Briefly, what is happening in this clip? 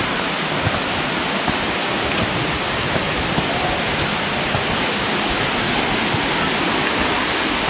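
Steady rushing of a waterfall, an even wash of falling water.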